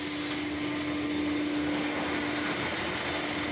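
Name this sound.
panel saw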